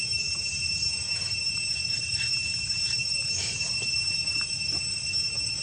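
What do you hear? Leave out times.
A steady, high-pitched insect drone, holding one pitch throughout, with a few faint clicks scattered through it.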